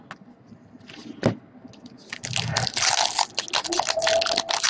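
Foil wrapper of an Upper Deck hockey card pack being torn open and crinkled by hand. A few faint clicks, then from about two seconds in a dense run of crackles.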